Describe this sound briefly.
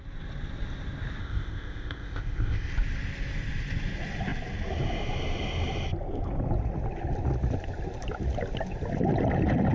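Muffled underwater camera audio.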